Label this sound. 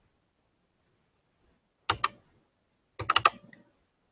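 clicks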